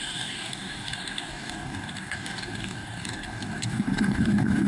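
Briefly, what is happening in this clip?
Scuba regulator breathing heard underwater.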